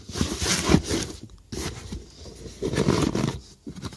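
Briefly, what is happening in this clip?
Quilted leather car floor mat being handled and pushed into place in the rear footwell: irregular rustling and scraping against the carpet, with scattered small clicks.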